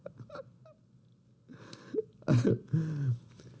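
A man laughing: a soft breath, then a sudden loud burst of breath about halfway through, followed by a short voiced laugh that falls in pitch.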